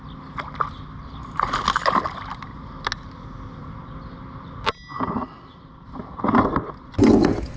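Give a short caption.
A hooked peacock bass splashing at the surface beside a kayak as it is landed, with scattered knocks and clicks of fishing gear against the kayak.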